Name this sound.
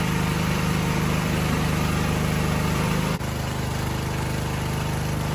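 tractor engine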